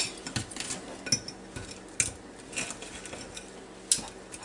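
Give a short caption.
A table knife and fork clinking and scraping against a china plate while cutting a flour-breaded air-fried pork chop. The sound comes as scattered short, sharp clicks and scrapes.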